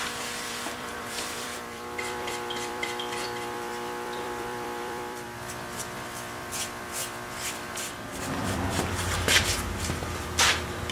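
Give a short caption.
Workshop room tone: a steady electrical hum under faint noise.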